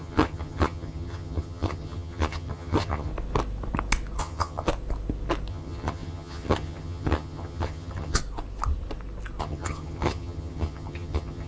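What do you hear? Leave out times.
Frozen red-coated sweet balls being bitten and chewed close to the microphone: a continuous run of sharp crunches and cracks of the hard frozen coating, with chewing in between, over a steady low hum.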